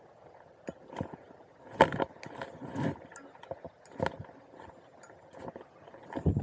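Irregular footsteps and scuffs on concrete bank-protection blocks, with small items of gear jangling.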